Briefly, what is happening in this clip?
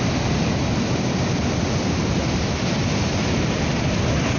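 Steady wash of ocean surf breaking, mixed with wind.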